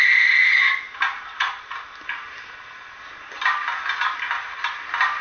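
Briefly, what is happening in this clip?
Fleischmann class 86 model tank locomotive running on model track.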